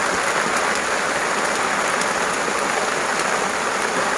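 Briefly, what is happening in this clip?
Steady rain falling, an even hiss with a few scattered sharp ticks from drops striking close by.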